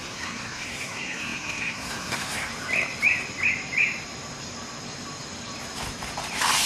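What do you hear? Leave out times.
Occasional brief rustles and scrapes of nylon multi-tool pouches and a metal extension bar being handled on a cardboard box, over background birds chirping and a steady high insect hum.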